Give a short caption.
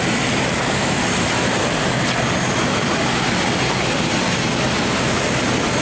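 Steady, loud jet roar from a parked Boeing 777-200ER airliner on the apron, with a faint high whine over it.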